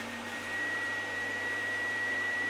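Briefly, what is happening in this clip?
Robot vacuum cleaner starting up in auto mode.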